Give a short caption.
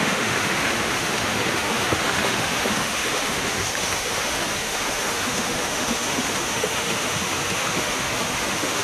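Water running steadily through a stepped garden channel, spilling over a series of small concrete weirs.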